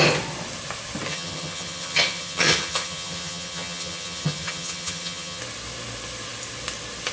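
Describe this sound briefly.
Chopped garlic and onion sizzling in hot oil in a pot while being sautéed toward golden brown.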